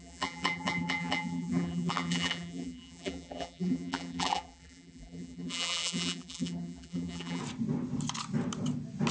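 A china plate clinks sharply against the rim of a clay kunda bowl, about six quick ringing taps, as it is knocked to empty chopped garlic and chillies into the bowl. Softer scattered knocks and rustles follow.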